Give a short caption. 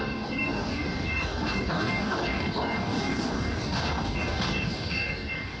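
A freight train of autorack cars rolling steadily past close by: a loud rumble of steel wheels on rail, clacking over the rail joints, with several sharp clanks. A high ringing tone pulses on and off throughout.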